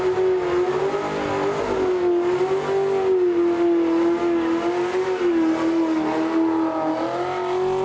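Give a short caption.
Chevrolet Camaro doing a long burnout: the engine is held at high revs, its note wavering slightly up and down, over the hiss of spinning tyres.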